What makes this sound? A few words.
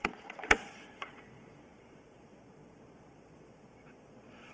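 sewer camera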